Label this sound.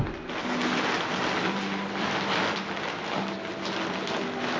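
inflatable blower fan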